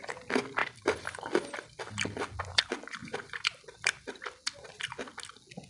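Close-miked mouth sounds of eating: chewing a mouthful of rice and dal, with crisp crunches and wet clicks from biting a raw green chilli. Fingers squish rice and dal together on the plate.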